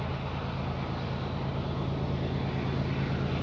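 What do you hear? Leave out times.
Diesel freight locomotives working hard up a grade under a heavy intermodal train: a steady low engine drone that grows steadily louder as they approach.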